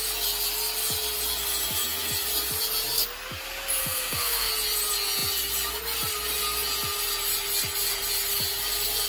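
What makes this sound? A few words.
angle grinder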